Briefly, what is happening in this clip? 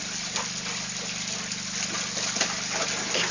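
Steady splashing hiss of water running in a tiered garden fountain.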